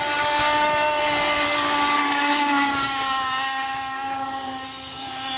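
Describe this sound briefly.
Fully modified Zenoah two-stroke petrol engine of an Insane Cat Gen 2 RC racing catamaran running flat out at high speed, a steady high-revving engine note.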